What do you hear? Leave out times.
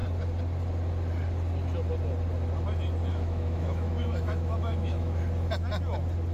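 Steady low drone heard inside the cabin of a moving off-road vehicle: engine and drivetrain hum with road noise, unchanging in pitch and level.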